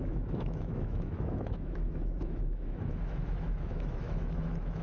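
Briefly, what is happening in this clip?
Heavy wind buffeting the microphone on a moving blokart, over the low rumble of its wheels rolling on asphalt. Several stronger gusts of hiss come and go late on.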